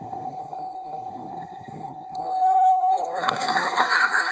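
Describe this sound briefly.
Someone moving fast on foot through grass: irregular footfalls and rustling.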